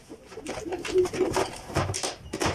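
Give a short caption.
Plastic snap-fit clips of an LG 24MT47D TV-monitor's front bezel clicking and snapping as the frame is pried apart with a screwdriver. There are a few sharp clicks.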